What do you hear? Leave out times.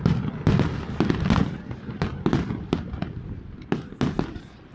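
Aerial firework shells bursting in rapid volleys: dozens of sharp bangs, overlapping at times.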